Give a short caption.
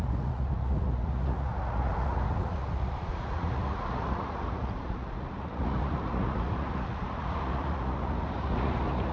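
Wind buffeting the microphone of a camera on a moving car, with tyre and traffic noise beneath it.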